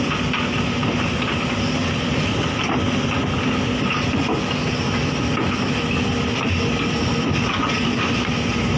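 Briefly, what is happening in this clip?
Sumitomo hydraulic crawler excavator's diesel engine running steadily under load as it swings its boom and drives off a lowboy trailer.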